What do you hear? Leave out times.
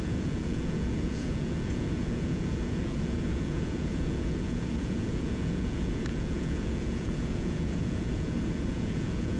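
Cabin noise of a Boeing 737-800 taxiing, heard from a window seat over the wing: a steady low rumble from its CFM56-7B jet engines at taxi power, with faint steady whining tones above it.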